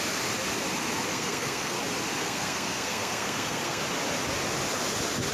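Kynrem Falls, a tall waterfall, pouring down its cliff into a rocky stream: a steady, even rush of falling and tumbling water. A brief low thump about five and a half seconds in.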